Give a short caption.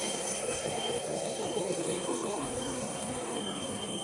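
Cessna Citation XLS's Pratt & Whitney Canada PW545 turbofan running at ground idle just after start: a steady jet rush with a thin high whine.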